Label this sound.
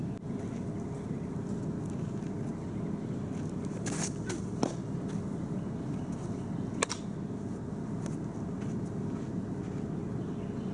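softball glove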